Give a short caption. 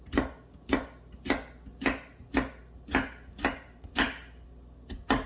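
Kitchen knife cutting a cucumber on a wooden cutting board. Scattered soft knocks come first as it is sliced into strips.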